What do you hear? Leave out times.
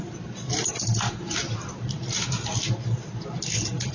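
Kitchen scissors snipping a green chilli into small pieces over a bowl of flour, a string of short crisp snips, often two or three in quick succession.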